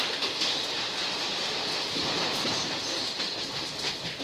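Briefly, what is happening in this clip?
Passenger express train running along the track heard from an open coach window, wheels clicking and knocking over the rail joints.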